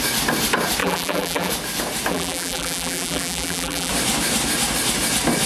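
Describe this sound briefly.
Power hammer striking a red-hot steel bar between its flat dies in about five bursts of rapid blows, over steady background noise.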